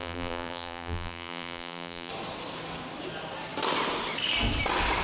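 Tennis ball struck hard by a racket on a serve about three and a half seconds in, followed by a second sharp ball impact about a second later, over faint open-air court ambience.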